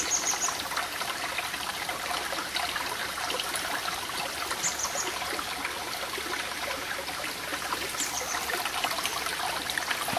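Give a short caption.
Shallow rocky creek flowing over stones: a steady wash of running water.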